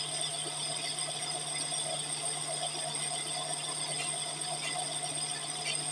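Semi-truck flywheel turning on a lathe while a powered abrasive grinding stone resurfaces its friction face: a steady grinding hiss over a constant low hum, with a thin high whine.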